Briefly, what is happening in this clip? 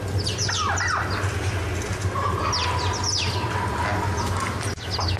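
Small birds chirping in quick, high, falling notes throughout, over a steady low hum. Farmyard fowl call several times at a lower pitch.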